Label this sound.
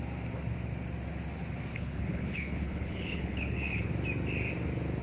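engine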